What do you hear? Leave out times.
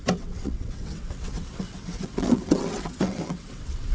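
Rustling and knocking as a beekeeper carries a nucleus box through long grass and sets it down close to the microphone.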